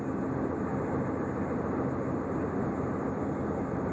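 An engine running steadily, a constant hum under a dense, even noise.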